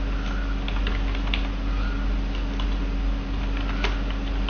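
Typing on a computer keyboard: irregular, quick key clicks over a steady low hum.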